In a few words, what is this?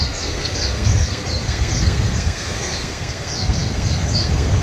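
bird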